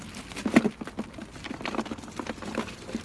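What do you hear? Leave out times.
Plastic bags of ice crinkling and knocking as they are pushed into a small hard-sided plastic cooler.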